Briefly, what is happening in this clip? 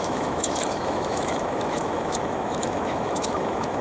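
Chukar partridge calling: rapid runs of short clucking chuk notes in several bouts.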